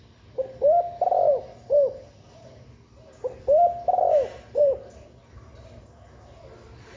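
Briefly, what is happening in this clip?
Spotted dove cooing close by.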